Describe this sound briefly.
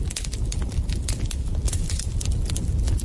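Wood fire crackling and popping, with irregular sharp snaps over a low steady rumble.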